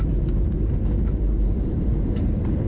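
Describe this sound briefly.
Loud, steady rumble inside a jet airliner's cabin as it rolls down the runway after landing.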